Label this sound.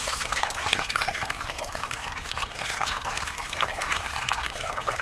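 water pouring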